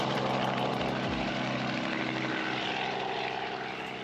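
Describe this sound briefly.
Helicopter flying off.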